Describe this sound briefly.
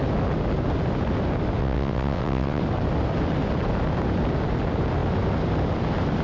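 Moto Guzzi Griso's transverse V-twin running at a steady cruise while riding, mixed with wind rushing over the microphone.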